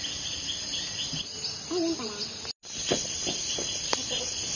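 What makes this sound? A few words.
insects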